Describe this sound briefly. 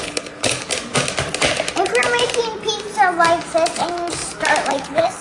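Hands patting and slapping floured pizza dough flat on a metal pizza pan.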